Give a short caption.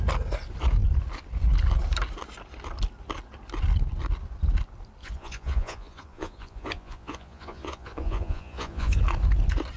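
Close-up eating sounds: slurping of beef short-rib soup broth and noodles, with chewing and lip smacking.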